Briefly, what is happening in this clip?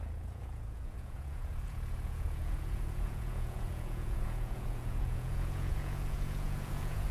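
Cessna 172 piston engine and propeller heard from inside the cabin.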